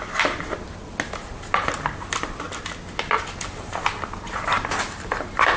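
Hard plastic stone guard being handled and fitted under an e-bike's mid-drive motor, along with a hex key: scattered light clicks, taps and scrapes, with a sharper click about one and a half seconds in and a cluster of knocks near the end.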